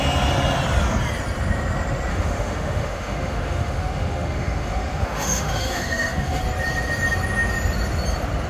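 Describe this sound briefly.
Bombardier Flexity 2 tram's wheels squealing on curved street track: a thin, high, steady squeal that comes and goes.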